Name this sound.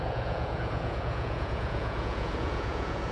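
freight train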